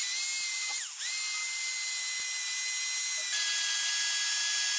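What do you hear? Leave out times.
Black & Decker power file (narrow belt sander) running with a steady high whine and hiss as the steel blade of a drawknife is held against its belt.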